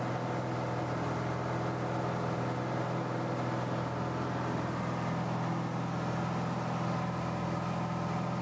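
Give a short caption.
Piston engine and propeller of a single-engine light aircraft droning steadily in flight, heard from inside the cabin.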